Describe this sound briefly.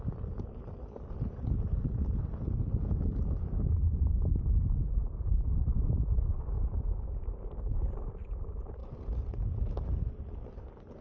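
Wind buffeting the microphone of a camera on an electric unicycle rolling down a loose gravel dirt track, a steady low rumble with scattered small clicks and knocks from the tyre over stones.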